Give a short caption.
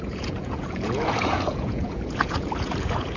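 Wind buffeting the microphone and small waves lapping against a small outrigger canoe, a steady low rumble with a few light knocks.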